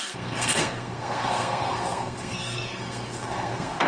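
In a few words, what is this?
power tool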